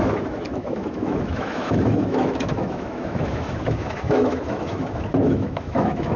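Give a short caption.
Small boat being pushed and poled through broken floating ice: ice chunks grinding and scraping along the hull, with irregular sharper knocks of ice and pole against the boat.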